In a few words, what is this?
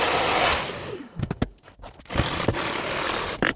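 sanding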